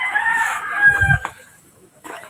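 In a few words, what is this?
rooster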